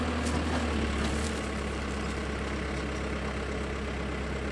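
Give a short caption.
Backhoe loader's diesel engine running as the rear bucket digs.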